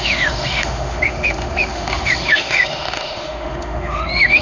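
Chickens making short, soft chirping calls, scattered and overlapping, with a single faint click just under a second in.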